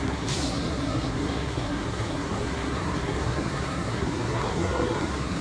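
Diesel engines of heavy Scania tractor units running steadily under a very heavy load, moving at walking pace, with a steady low drone. A brief faint hiss comes about half a second in.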